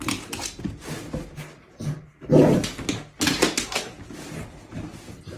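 A bull terrier nosing and pawing at a shaggy rug to cover its bone: quick scratching and rustling, broken by a couple of short low grunts about two and a half seconds in.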